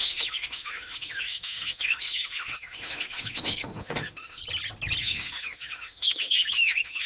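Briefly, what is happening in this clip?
Many budgerigars chattering together: a constant stream of quick, overlapping high chirps and warbles.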